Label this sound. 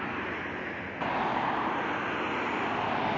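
jet aircraft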